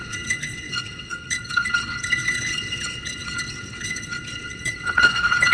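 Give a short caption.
Art-film soundtrack of high, glassy chiming tones, a rapid shimmering flutter held on a few fixed pitches.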